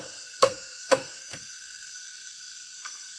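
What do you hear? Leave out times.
Sharp knocks from work on wooden shelter poles.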